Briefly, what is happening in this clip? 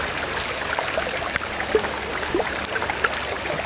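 Heavy rain hitting a shallow river, a dense steady hiss of drops with many small splashes, along with water splashing around a small RC truck wading through it.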